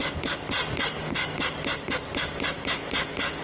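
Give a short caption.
Hand scraper draw-scraping the soft Turcite wear strip on a Monarch lathe cross slide's underside.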